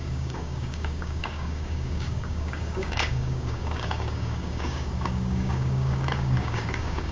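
Origami paper being folded and creased by hand: scattered soft crackles and ticks, over a steady low hum.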